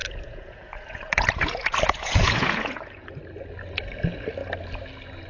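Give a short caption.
Pool water heard underwater through an action camera's housing: a muffled wash broken by sudden bursts of bubbles.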